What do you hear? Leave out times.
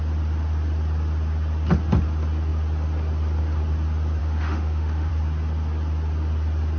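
Steady low hum.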